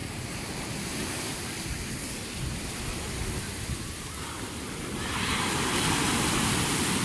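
Rough post-storm Mediterranean surf breaking and washing up a sandy beach, a continuous rushing hiss that grows louder from about five seconds in. Wind buffets the microphone with low rumbles.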